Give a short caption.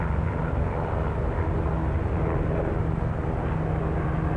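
Distant highway traffic.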